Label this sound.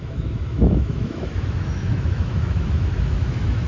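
traffic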